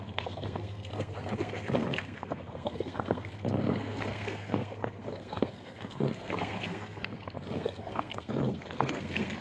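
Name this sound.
kayak paddling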